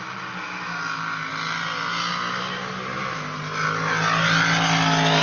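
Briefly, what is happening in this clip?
Supercharged drag boat engine at full throttle on a pass down the course, its note holding steady and growing louder.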